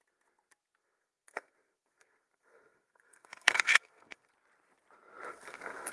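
A hunter moving through forest undergrowth. There is a faint click about one and a half seconds in, then a short burst of clothing and gear brushing against branches around four seconds. After that come steady footsteps rustling through dry leaf litter near the end.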